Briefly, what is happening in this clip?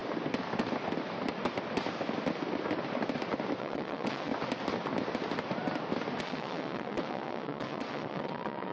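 Fireworks display: a loud, continuous barrage of many bangs, pops and crackles going off close together.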